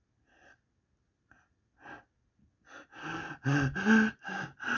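A person's voice without words: faint short breathy gasps, then from about three seconds in louder, rapid voiced pulses about three a second.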